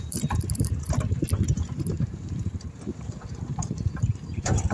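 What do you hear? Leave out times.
A bike rattling and jolting over rough ground.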